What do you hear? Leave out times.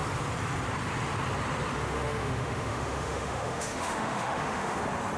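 Steady city road traffic.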